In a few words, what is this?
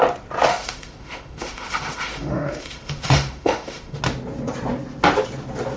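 paper wrapping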